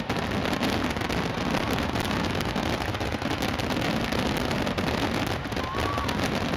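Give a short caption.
Aerial fireworks shells bursting with rapid bangs and crackle.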